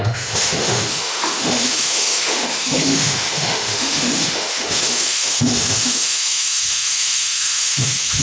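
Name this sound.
water tap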